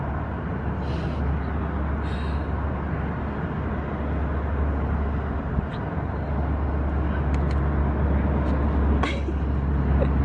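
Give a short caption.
Steady low rumble of vehicle traffic, with a few faint short high-pitched sounds.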